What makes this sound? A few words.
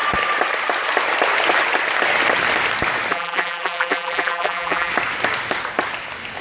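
applause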